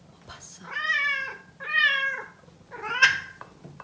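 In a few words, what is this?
cat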